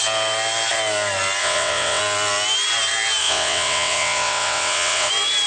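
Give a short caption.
Angle grinder with a cutting wheel running continuously as it cuts through fiberglass in a boat hull, its high motor whine wavering in pitch as the wheel bites and eases.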